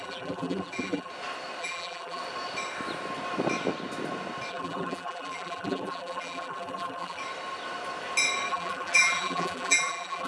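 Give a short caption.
Freight train hauled by CSX GP40PH-2 diesel locomotives approaching and passing close.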